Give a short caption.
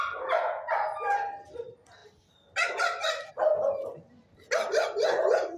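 Dogs in a shelter kennel barking in repeated volleys of several barks each, with short pauses between them.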